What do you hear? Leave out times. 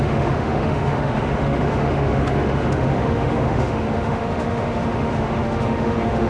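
Scania K124 coach's diesel engine running under way, heard from inside the passenger cabin together with steady road and tyre noise.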